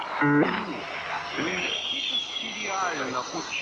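A faint voice, broken by short gaps, with a thin steady high hiss from an old radio tape recording underneath.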